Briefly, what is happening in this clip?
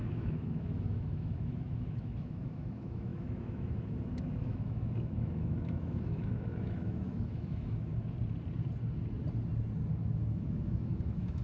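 Cruiser and touring motorcycles riding past in a steady stream, their engines giving a continuous low rumble that swells a little as each bike goes by.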